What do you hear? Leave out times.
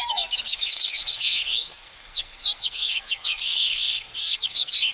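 Small songbirds chirping and twittering, many overlapping calls and trilled phrases with only short gaps.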